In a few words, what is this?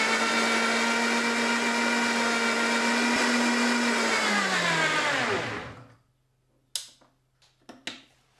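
blender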